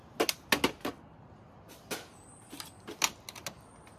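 Irregular sharp knocks and taps on wooden deck boards. A quick cluster of four loud ones comes about half a second in, then softer scattered ones follow.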